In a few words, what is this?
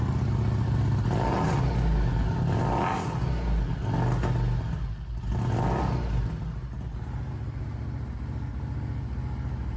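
motorcycle engine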